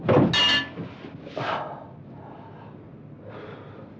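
A staged fight: a heavy blow and a glass bottle smashing about half a second in, with a ringing crash, then a second hit about a second later, followed by quieter scuffling.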